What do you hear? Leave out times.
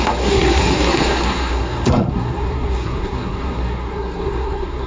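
Car hood being closed: a couple of small clicks as the prop rod is stowed in its clip.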